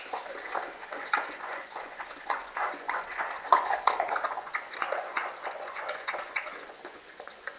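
A dog gnawing and crunching a bone: irregular crunches and clicks from its teeth on the bone, several a second, with a louder crack about three and a half seconds in.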